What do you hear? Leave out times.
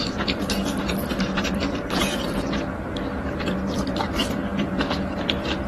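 Close-up chewing and small wet mouth clicks of someone eating curry and rice, while a wooden spoon scoops curry from the plate.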